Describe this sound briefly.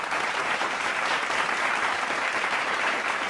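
Applause.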